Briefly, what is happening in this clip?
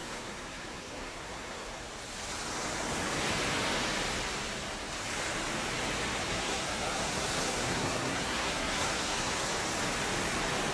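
Sea waves washing in.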